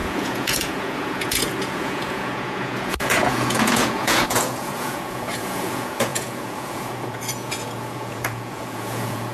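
Metal kitchen utensils, a griddle spatula and a pizza cutter, clinking and knocking as they are picked up and set down on a cutting board. The sound comes as a handful of separate clatters, the loudest cluster about three and a half to four and a half seconds in.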